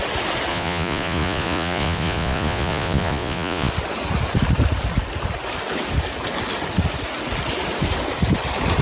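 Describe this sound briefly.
Small sea waves washing and foaming over shoreline rocks, with wind buffeting the microphone in irregular low gusts.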